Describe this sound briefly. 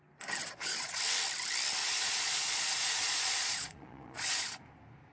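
Cordless DeWalt ratchet's motor running on a bolt, backing it out.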